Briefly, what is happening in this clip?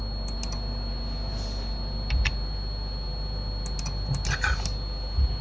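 Computer keyboard keys and mouse buttons clicking in scattered taps.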